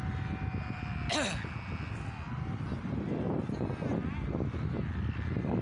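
Wind buffeting the microphone in a steady low rumble, with one short, sharp burst about a second in.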